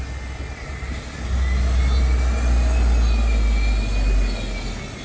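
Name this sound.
bus engine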